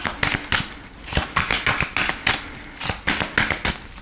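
A deck of oracle cards being shuffled by hand: a quick, irregular run of small card-on-card clicks and slaps.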